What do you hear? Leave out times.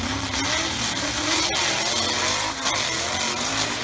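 Vintage gasser drag cars' engines running at the starting line.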